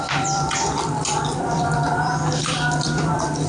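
Eating by hand: scattered soft, wet clicks and squishes from chewing and from fingers working rice and sambal on a plate, over a low steady hum.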